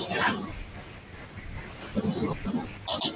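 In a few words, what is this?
computer mouse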